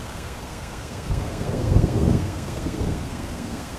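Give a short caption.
Heavy rain pouring steadily, with two peals of thunder.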